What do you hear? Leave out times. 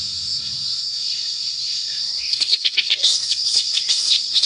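Steady high-pitched drone of an insect chorus, with a few short bird chirps.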